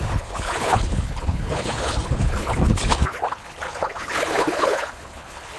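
Wind rumbling on the microphone over water lapping in the shallows. About three seconds in, it cuts off abruptly to a quieter background ambience.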